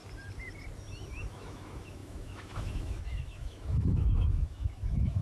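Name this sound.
birds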